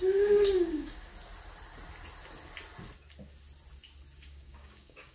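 Meat sizzling on an electric tabletop grill plate, a steady hiss that turns much quieter about three seconds in. A short hummed vocal sound at the start.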